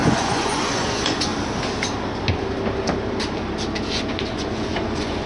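Steady running noise of a Solaris Urbino 8.9 LE city bus standing with its door open. Scattered short clicks and knocks come from someone boarding and stepping onto its floor.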